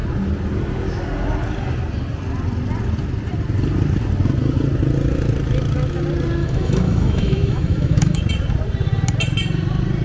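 Motorcycles and motorcycle-sidecar tricycles passing along a street with their small engines running, a steady rumble that grows louder partway through. A few sharp clicks come near the end.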